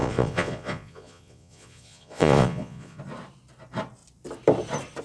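A series of sharp knocks and clunks, the loudest about halfway through, as the top-mount intercooler is handled and fitted on the Subaru WRX engine.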